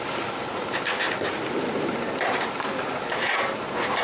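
Black felt-tip marker drawing on a white sheet: a faint series of short scratchy strokes as lines and letters are written.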